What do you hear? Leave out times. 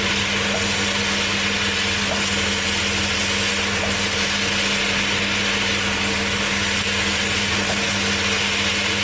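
Chopped pork belly sizzling in a wok as it browns, turned now and then with a plastic spatula, over the steady hum of a kitchen range-hood fan.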